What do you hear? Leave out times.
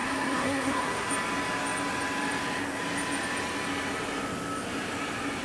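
A 1996 Haas VF3 vertical machining center's table being jogged along the X axis by its brushless servo and ball screw.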